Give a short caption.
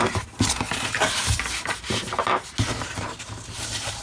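Bone folder rubbing and scraping along folded cardstock in several short strokes, burnishing the score lines of a paper box.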